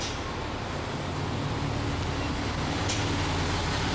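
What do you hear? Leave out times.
Inside a Nissan Diesel KC-RM route bus, its 6.9-litre FE6E six-cylinder diesel running slowly and idling with a steady low drone.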